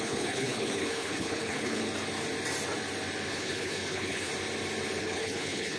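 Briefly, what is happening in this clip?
Komatsu hydraulic excavator working, its diesel engine and hydraulics droning steadily with a hum that swells at times as the arm digs and swings. A few knocks and clatters of red rock being dropped into a dump truck bed.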